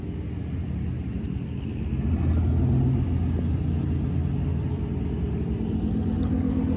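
Pickup truck engines running as trucks drive slowly past one after another, with a deep steady hum that grows louder about two and a half seconds in as a closer engine passes.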